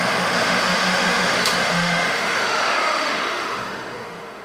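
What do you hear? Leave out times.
MAG-8200 lawn mower blade sharpener's electric motor and belt-driven grinding wheel running on a test spin with its newly installed bearing spindle.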